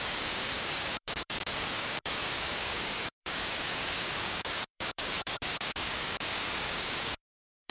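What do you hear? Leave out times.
Steady static hiss, even from low to high, cut off by sudden short silences several times.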